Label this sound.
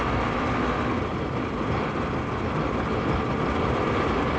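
motorcycle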